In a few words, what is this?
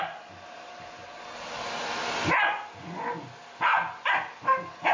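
hair dryer, dog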